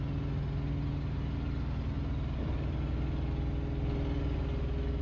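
Diesel engine idling steadily, an even low drone that holds without change.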